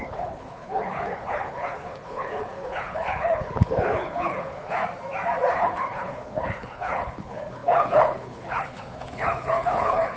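Dog barking over and over, in short separate barks.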